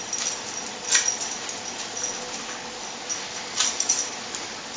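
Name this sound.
metal jingling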